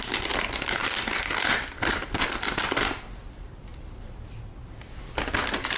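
Metallised anti-static plastic bag crinkling as it is pulled open and handled, a rapid run of crackles for about four seconds, a near-quiet pause of about two seconds, then a few more crinkles near the end.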